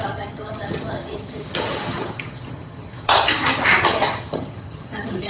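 Soft talking, with a quick run of several sharp hand claps about three seconds in, the loudest sound.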